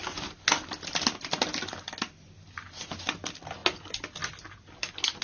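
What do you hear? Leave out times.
Plastic toy train cars and track sections being handled and pulled out of a polystyrene foam packing tray.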